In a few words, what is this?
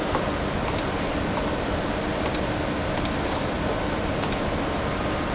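computer mouse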